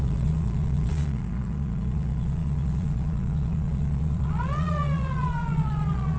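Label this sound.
car engine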